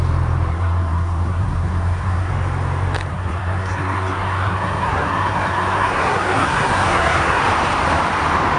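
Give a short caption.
Road traffic noise: cars passing along a multi-lane road.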